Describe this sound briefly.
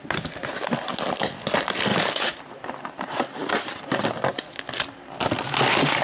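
Plastic shrink wrap on a cardboard trading-card box being slit with a utility knife and pulled off, crinkling, while the box is handled and opened, with small clicks and scrapes.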